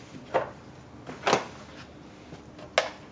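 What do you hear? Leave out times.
Orpat 9F oil-filled heater's front cover and fins being fitted together by hand: irregular clicks, taps and knocks of plastic against metal.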